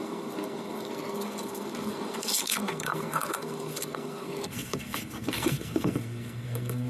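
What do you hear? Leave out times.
Small rusty metal parts of a car horn, washers and nuts, clinking and clattering as they are handled and dropped, an irregular run of sharp clicks and rattles over a faint steady hum.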